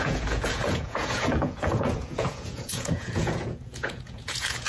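A paper shopping bag rustling as hands rummage in it, then a plastic-wrapped snack package crinkling as it is handled: irregular soft rustles with a few light knocks.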